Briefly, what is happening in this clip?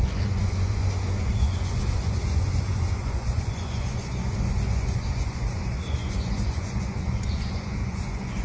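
Scotch-Brite-type abrasive pad rubbing the small metal door-stop plate in short, repeated scratchy strokes, scuffing the surface rough so the JB Weld epoxy will bond.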